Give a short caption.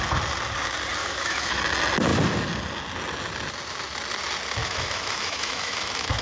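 Fireworks display: aerial shells bursting with several sharp bangs.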